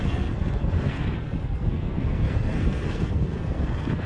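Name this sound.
wind and waves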